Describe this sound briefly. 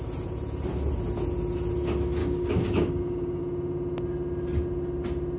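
Hankyu train's sliding passenger doors closing.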